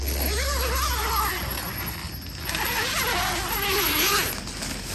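Wavering animal calls whose pitch bends up and down, running for about four and a half seconds over a low steady hum that fades out about two seconds in.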